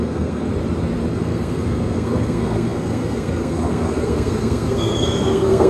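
A Keihan 6000 series electric train pulling into the station, a steady low rumble of wheels and motors that builds slightly as it comes closer. A brief high squeal sounds near the end.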